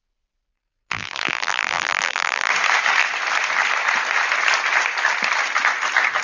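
Audience applauding, a dense patter of many hands clapping that cuts in suddenly about half a second in after a moment of silence.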